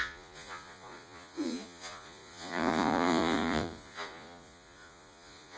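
Footsteps and scuffling on a tile floor with a few short calls, then a sliding glass patio door rolling along its track for just over a second, about two and a half seconds in.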